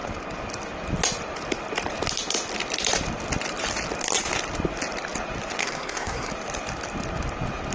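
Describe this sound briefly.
Metallic foil gift wrap crinkling and crackling as it is handled and torn open, with sharp, irregular crackles scattered throughout.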